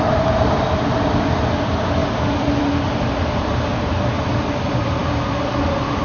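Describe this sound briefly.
AirTrain JFK car running along its elevated guideway, heard from inside the cabin. The running gear gives a steady rumble under a motor whine that slowly falls in pitch.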